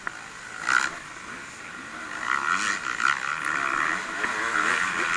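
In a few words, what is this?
race engine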